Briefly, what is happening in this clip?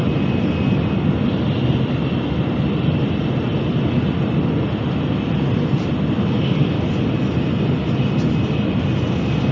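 Steady rushing rumble of a Nozomi Shinkansen bullet train at high speed, heard from inside the passenger cabin.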